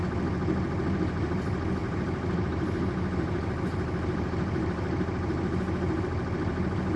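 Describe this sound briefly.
1999 NovaBus RTS transit bus's Cummins ISC diesel engine running steadily, heard from inside the bus.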